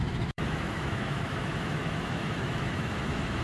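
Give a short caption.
Belt conveyor running steadily as it loads rice grain into a barge's hold.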